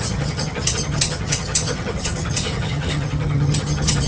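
Large dog panting quickly and rhythmically, about three or four breaths a second.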